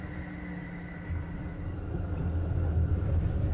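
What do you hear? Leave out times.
Düwag M8C-NF tram running between stops, with its modernised traction drive control.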